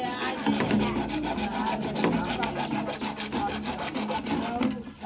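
A bare hacksaw blade, held in the hand, rasping in quick back-and-forth strokes against a PVC pipe.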